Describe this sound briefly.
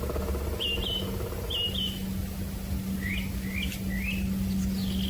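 Wild birds singing: a string of short, high chirping notes.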